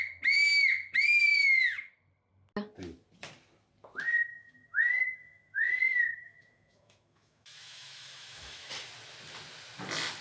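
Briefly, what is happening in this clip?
Hand-held whistles blown in a series of blasts.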